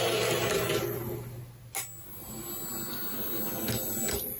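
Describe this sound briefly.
Small electric motors of an HO-scale model cable car layout: the car's Kato 11-109 powered chassis whirs and fades out with a click.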